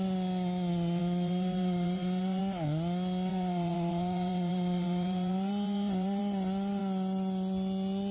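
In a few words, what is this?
chainsaw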